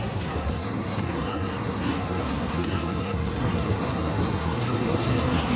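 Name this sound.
outdoor ambience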